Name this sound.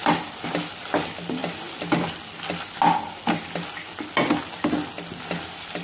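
spatula stirring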